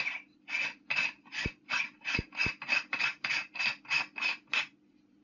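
Metal screw threads rasping as a threaded T2 filter adapter is twisted by hand onto the end of a telescope: a quick, even run of scraping turns, about three to four a second, with a few dull knocks, then one last scrape near the end. The threads are long, so it takes many turns.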